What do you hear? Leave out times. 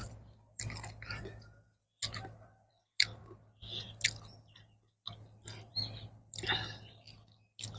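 Close-up chewing of a raw minced-meat salad with crisp fresh vegetables.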